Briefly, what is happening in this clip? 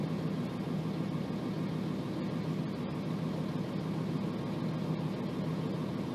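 Nissan Diesel FE6 inline-six diesel of a 1990 Nissan Diesel RM bus running steadily under way, heard from inside the cabin. The engine runs at rather high revs, on a bus whose transmission is known for gear whine.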